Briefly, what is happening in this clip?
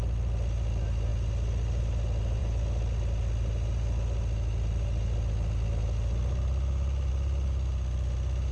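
Swamp buggy engine running steadily as the vehicle drives across soft muskeg, a loud low drone.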